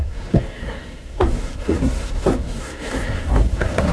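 A cloth rag rubbing over the surfaces of a kitchen cabinet, with a few light knocks, the sharpest about one and a half seconds in, as a cabinet door is handled and opened.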